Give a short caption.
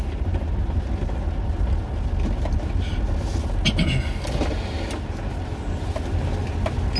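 A car driving slowly along a street: a steady low engine and road rumble.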